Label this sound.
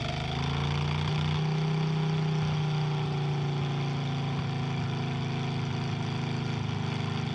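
truck engine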